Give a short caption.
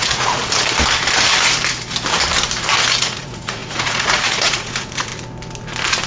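Plastic grocery bags and a cloth shopping bag rustling and crinkling in irregular bursts as groceries are unpacked, with a few knocks of packs set down on a stainless steel counter.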